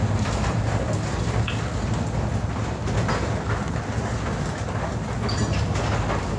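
A steady low hum with a few light clinks of plates and cutlery being gathered up from a table.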